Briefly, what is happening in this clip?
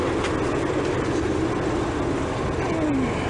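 Approaching CSX freight train led by a GE AC4400CW diesel locomotive.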